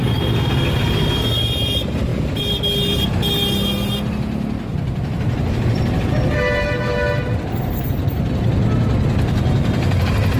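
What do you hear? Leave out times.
Busy city street traffic with engines running, and vehicle horns honking.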